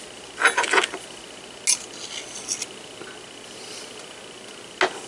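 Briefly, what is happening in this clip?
A metal spoon scooping sour cream out of a plastic tub: a few soft scrapes and several sharp taps of the spoon against the tub and plate, with quiet gaps between.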